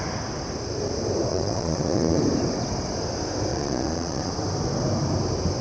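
Distant jet engine noise from a Boeing 737-800's CFM56-7B turbofans as the airliner climbs out after takeoff: a steady low, noisy drone that swells a little about one and a half seconds in. A steady high hiss sits over it.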